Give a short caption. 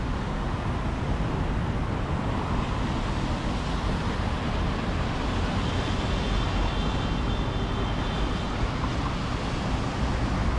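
Road traffic on a city avenue: a steady wash of car tyres and engines going by.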